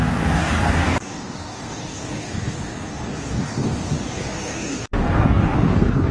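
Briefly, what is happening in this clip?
Road traffic and city buses driving past, in short recordings joined by abrupt cuts.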